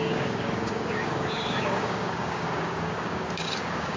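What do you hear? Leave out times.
Indistinct voices talking over the steady rumble of idling emergency vehicles and freeway traffic, with a couple of sharp clicks.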